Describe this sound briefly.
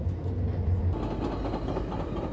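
Passenger train running on rails: a steady rumble with a low hum.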